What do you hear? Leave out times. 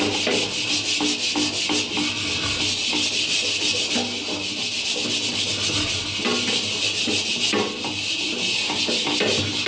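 A few sharp metal clanks of a ladle and wire strainer against a steel wok.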